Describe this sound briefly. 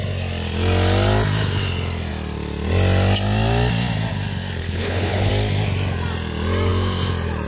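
Backpack brush cutter's small engine running.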